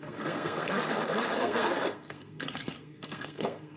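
Hand-cranked plastic food chopper whirring for about two seconds as its blades spin through celery. A few sharp plastic clicks and knocks follow as the lid is taken off the bowl.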